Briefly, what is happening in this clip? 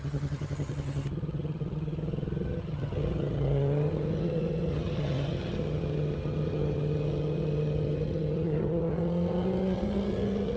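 2016 Yamaha R3's parallel-twin engine idling.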